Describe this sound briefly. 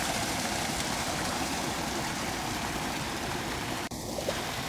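Lakeshore ambience.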